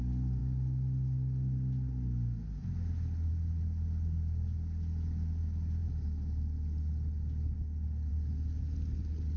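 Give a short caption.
A dinghy's small outboard motor running under way, which the owner thinks could use new spark plugs.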